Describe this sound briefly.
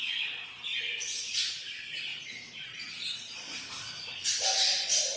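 Budgerigar chicks chirping and chattering in rapid high notes without a break.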